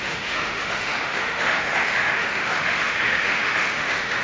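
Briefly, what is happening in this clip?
Congregation applauding.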